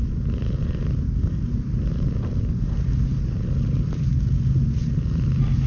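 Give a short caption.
A cat purring steadily and close up while being stroked, a low even rumble that runs on without a break.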